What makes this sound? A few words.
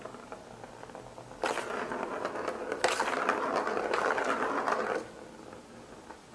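cat toy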